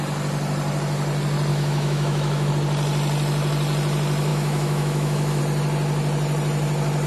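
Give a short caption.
Fishing boat's engine running steadily.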